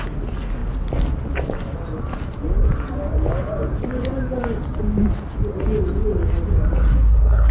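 Footsteps on a brick-paved sidewalk with scattered clicks, and faint distant voices rising and falling in the middle. A low rumble swells near the end.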